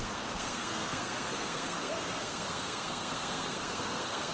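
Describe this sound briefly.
Waterfall rushing, a steady even noise.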